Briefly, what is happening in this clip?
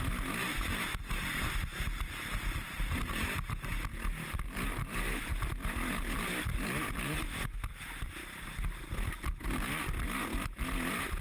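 Dirt bike engine pulling away, its revs rising and falling.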